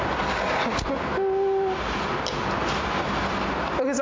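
Steady loud low rumbling background noise, like a machine running, with a short steady hummed tone about one and a half seconds in.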